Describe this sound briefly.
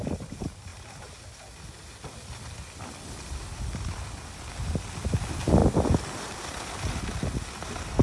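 Wind buffeting a phone microphone while sliding down a snow-covered ski slope, with a steady hiss of sliding over packed snow.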